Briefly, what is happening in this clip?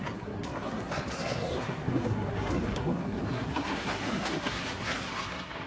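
Swamp water splashing and sloshing heavily as someone struggles in it, sinking.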